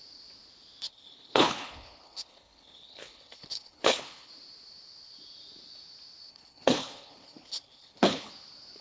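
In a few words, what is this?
breaking sticks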